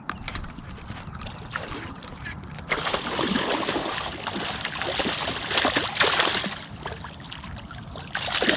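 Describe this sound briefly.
Water splashing and sloshing in three bursts, the last short and loudest, after a few light knocks.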